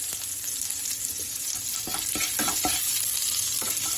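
Chopped green chillies and cumin seeds sizzling in hot oil in a kadhai, with a run of short scrapes and clicks from about two seconds in as a spatula stirs them.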